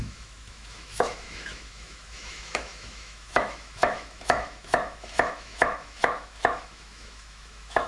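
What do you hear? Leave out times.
Chef's knife chopping raw potatoes into rough chunks on a wooden cutting board: a few scattered knocks.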